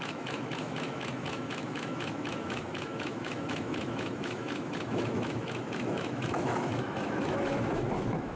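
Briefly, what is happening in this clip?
Odakyu 50000 series VSE Romancecar rolling slowly over curved track and points.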